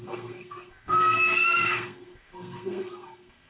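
A single high-pitched, drawn-out call, like an animal's, lasting about a second partway through, over a steady low hum.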